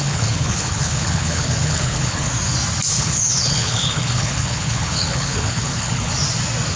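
Outdoor ambience: a steady low rumble with a few faint, high bird chirps, the sharpest a quick falling chirp about two and a half seconds in.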